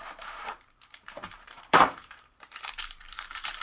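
Foil trading-card pack wrappers crinkling and tearing as packs are handled and opened, with faint scattered crackles.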